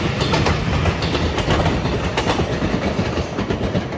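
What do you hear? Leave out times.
Rapid Marine Liner electric train approaching and passing at speed. Its wheels clack over the rail joints in quick repeated clicks.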